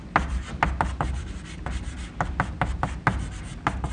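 Chalk writing on a blackboard: an irregular run of sharp taps and short scratchy strokes.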